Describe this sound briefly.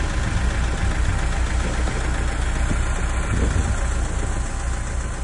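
Car engine idling steadily while it is being warmed up in the cold.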